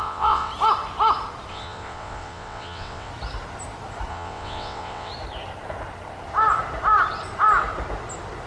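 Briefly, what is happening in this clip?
Black woodpecker calling.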